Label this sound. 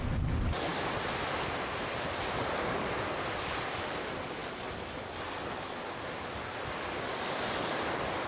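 wind and sea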